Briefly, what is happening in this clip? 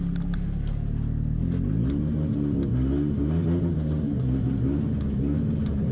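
Drift car's engine heard from inside its cabin, easing off after a run: the engine note rises a little.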